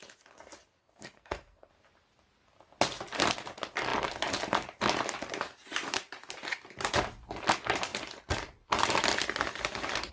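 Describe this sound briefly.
Clear plastic packaging bag crinkling and rustling as it is handled and pulled off a stack of folded bath towels.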